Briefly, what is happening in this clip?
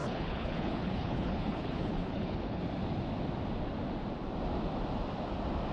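Surf washing onto a sandy beach, a continuous rush of breaking waves, with wind rumbling on the microphone.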